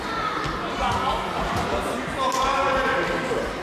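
Echoing sports-hall sound of a youth handball game: a few sharp thuds of a handball bouncing on the hall floor over a murmur of children's and spectators' voices, which grow louder in the second half.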